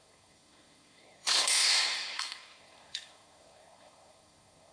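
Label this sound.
air rifle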